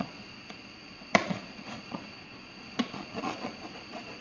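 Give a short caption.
Knife blade cutting through the wall of a thin plastic bottle.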